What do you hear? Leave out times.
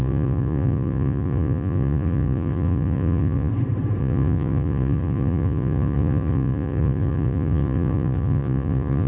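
Steady cabin noise of an airliner in flight: a loud, even low rumble of engines and rushing air heard through the fuselage, with a faint steady hum above it.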